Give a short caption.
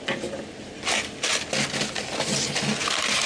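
Knocks and scraping as grey PVC pipe pieces are handled and fitted together on wooden boards.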